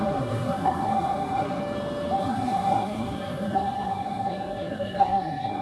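Railway level-crossing warning alarm sounding a steady high-low two-tone, each tone held under a second and repeating about every second and a half, over the low rumble of road traffic.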